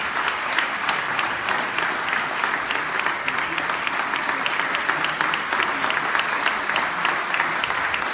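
Audience applauding, many hands clapping steadily at a full, even level.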